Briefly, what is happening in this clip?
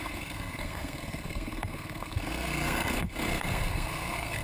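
Dirt bike engine being ridden hard on a rough wooded trail, its pitch repeatedly rising and falling as the throttle opens and closes.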